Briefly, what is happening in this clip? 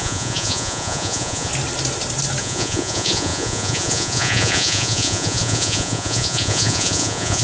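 Shower running.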